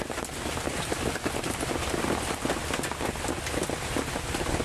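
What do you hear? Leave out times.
Heavy rain falling steadily on the river and the boat, a dense hiss full of close, sharp drop hits.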